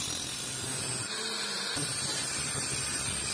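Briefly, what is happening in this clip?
Electric angle grinder grinding the steel blade of a large hand-forged sword.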